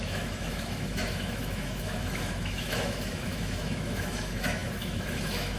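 A steady low hum, with a few faint clicks and one sharp clink near the end: a metal spoon knocking against a ceramic cereal bowl.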